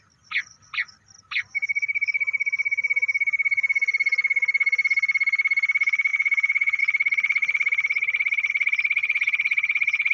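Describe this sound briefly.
Bush quail call: about eight short, sharp notes.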